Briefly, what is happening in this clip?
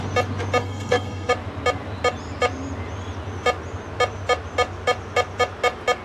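Satellite finder meter beeping in short, even pulses.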